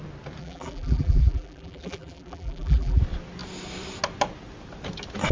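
Handling noises in an engine bay as spark plug wires are moved and fitted around the ignition coil: a couple of dull low thuds, two light clicks, then a louder thump near the end.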